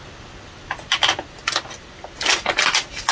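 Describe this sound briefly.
Makeup brushes and their packaging being handled and unwrapped.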